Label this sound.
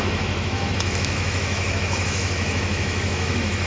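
engine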